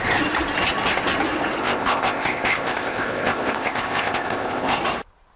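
Two-foot narrow gauge passenger coaches passing close by, their wheels running on the track with a rapid, irregular clicking clatter. The sound stops abruptly about five seconds in.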